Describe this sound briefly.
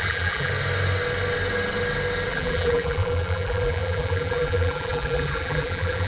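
CNC wood lathe running: a steady whine over a low motor hum, with the noise of the knife cutting into the spinning newel blank.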